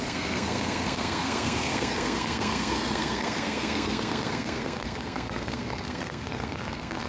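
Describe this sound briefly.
Steady rain falling on a wet city street, with a dense patter of close raindrop taps.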